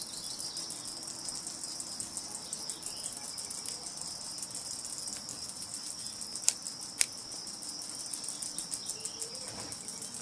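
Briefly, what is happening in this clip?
Steady, rapidly pulsing high chirring of insects, with a few sharp clicks as plastic fuel injectors are handled and pushed into a fuel rail.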